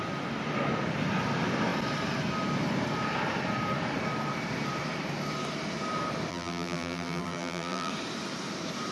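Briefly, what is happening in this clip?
Airbus A340-600 airliner on its take-off roll, its four Rolls-Royce Trent 500 jet engines running at take-off power.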